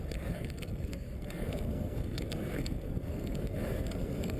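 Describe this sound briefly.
Cyclocross bicycle ridden fast over grass and dirt: a steady low rumble of tyres on rough ground mixed with wind on the microphone, with scattered clicks and rattles from the bike.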